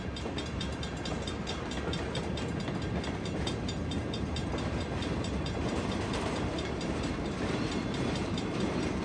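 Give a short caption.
Freight cars rolling slowly over a grade crossing, wheels clicking over the rail joints, while the crossing's mechanical bell rings steadily.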